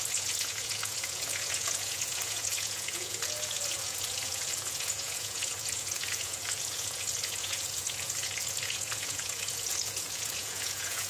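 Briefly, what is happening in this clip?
Chicken pakoras deep-frying in hot oil in a steel kadai, a steady crackling sizzle. A few sharp clicks stand out, and a metal spatula stirs and turns the pieces in the pan in the later part. A steady low hum runs underneath.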